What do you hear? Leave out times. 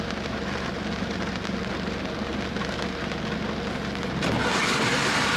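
Inside a parked car with the engine idling, rain patters on the body.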